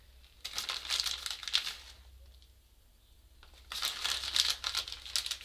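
Plastic crinkling in two spells of about a second and a half each, from a plastic packet of grated cheese being handled and shaken out over bread.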